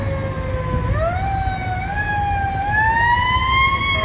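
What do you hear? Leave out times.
Fire engine sirens.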